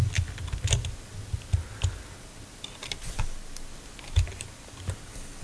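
Computer keyboard being typed on: irregular taps and clicks with some dull knocks, spread unevenly over several seconds.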